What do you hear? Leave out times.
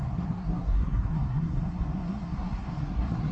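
Car driving on city streets.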